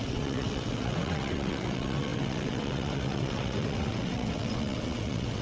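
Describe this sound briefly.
Steady amusement-park din.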